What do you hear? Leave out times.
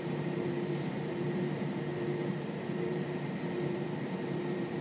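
Steady cabin noise inside an Airbus A320-232 on the ground: the IAE V2500 engines at idle and the air-conditioning running, a constant hum with a few steady tones over it.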